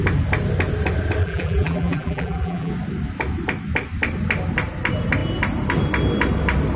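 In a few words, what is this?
tool scraping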